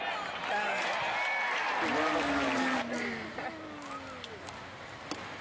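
Ballpark crowd voices, several people calling out and shouting over one another, with one long drawn-out call in the middle before the voices settle into lower chatter.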